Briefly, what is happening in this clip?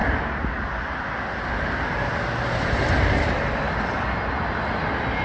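British Airways Airbus A321neo's CFM LEAP-1A jet engines on landing approach.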